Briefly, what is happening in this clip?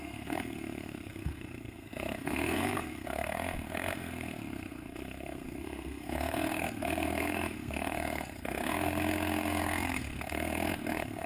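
Engine of an off-road machine revving up and down as it rides a rough dirt trail, with rattles and knocks from the bumps.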